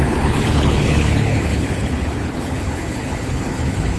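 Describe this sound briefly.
Street noise on a resort strip.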